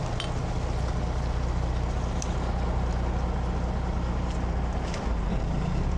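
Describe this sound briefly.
Boat's engine running steadily as a constant low hum.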